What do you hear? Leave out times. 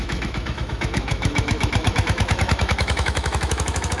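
Mahindra Yuvraj 215 tractor's single-cylinder diesel engine running hard with a rapid, even knock of firing strokes.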